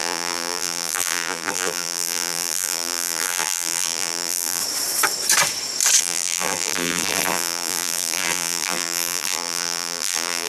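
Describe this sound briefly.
Sharp, irregular knocks of a machete working bamboo poles, with a couple of longer strokes, over a steady high-pitched insect drone.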